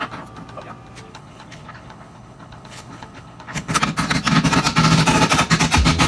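An impact wrench hammering rapidly against the centre of a car's rear wheel hub. It starts about four seconds in, after a few quiet seconds with only faint ticks.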